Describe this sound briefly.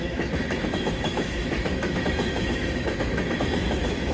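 Freight cars of a Union Pacific manifest train rolling past, a steady rumble with the clatter of wheels over the rails.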